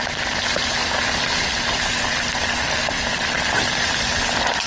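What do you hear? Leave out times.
Chicken pieces frying in hot fat in a cast iron pot.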